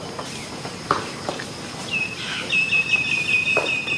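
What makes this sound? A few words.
bird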